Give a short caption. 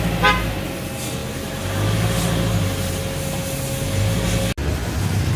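A motor vehicle's engine running.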